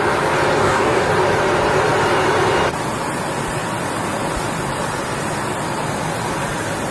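Steady, loud jet-aircraft engine noise on a flight line, a continuous rushing hum with faint steady tones in it. It drops abruptly to a somewhat quieter level about two and a half seconds in, and dips briefly just before the end.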